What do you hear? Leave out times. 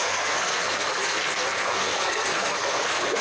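Aquarium water running steadily with a trickling, splashing hiss, as from a filter return or air bubbling at the surface.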